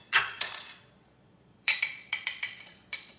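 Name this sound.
utensil and dish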